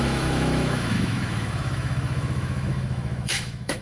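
A motor-vehicle engine runs close by, its low hum swelling and then fading near the end. Over it come sharp clacks of xiangqi pieces and the chess clock: one at the start, then two quick ones about three and a half seconds in, the first of these the loudest sound.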